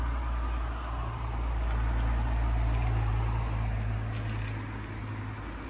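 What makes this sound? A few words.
car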